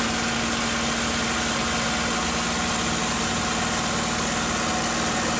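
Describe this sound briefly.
Packard Merlin V-1650-7 V12 engine of a P-51D Mustang running steadily in flight, heard from inside the cockpit: a loud even drone that holds its pitch, over a steady hiss.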